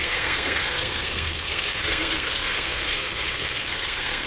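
Beef steak slices and garlic cloves sizzling in oil in a frying pan, a steady crackle. Metal tongs clack against the pan a few times, once sharply near the end.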